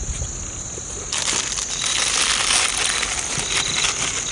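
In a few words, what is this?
crickets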